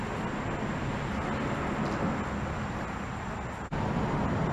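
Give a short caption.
Road traffic passing on the bridge overhead.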